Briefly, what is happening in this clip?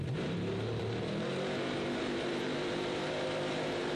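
On-board sound of a drag racing car's engine. It idles, revs up and holds high revs.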